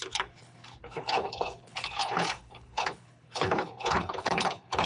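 Engine control module with a Pulsar module fitted being worked into its mounting bracket: a few clusters of hard clicks, knocks and rattles as the housings catch on the bracket and wiring.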